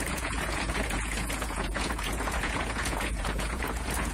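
Steady rain pattering faintly, a dense mass of small ticks.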